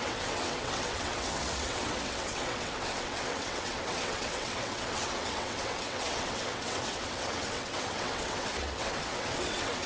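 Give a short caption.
Chequebook production line running: a dense, rapid mechanical clatter of paper-handling machinery, with a low hum that swells and fades.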